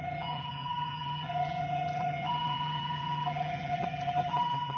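Railway level-crossing warning alarm sounding a two-tone high-low signal, each tone held about a second, warning that a train is coming. A low steady rumble runs underneath.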